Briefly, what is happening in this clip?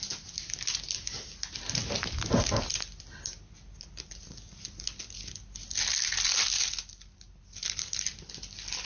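Phone microphone handling noise.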